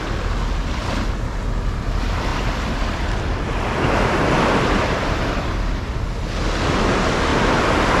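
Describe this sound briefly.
Sea waves breaking and washing up the shore.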